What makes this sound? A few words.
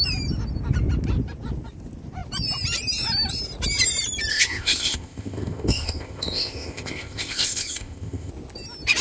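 gull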